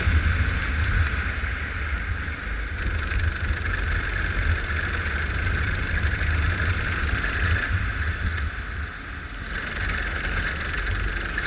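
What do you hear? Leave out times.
Go-kart engine running continuously through a race lap, with heavy low wind rumble on the microphone.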